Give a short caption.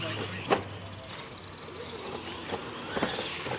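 Radio-controlled monster trucks racing on dirt, their motors whining up and down in pitch, with several sharp knocks as the trucks hit the ground and the ramps.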